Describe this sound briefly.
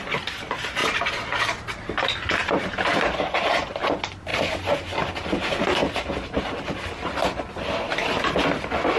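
A leather bicycle saddle being packed back into its cardboard box and the box folded shut by hand.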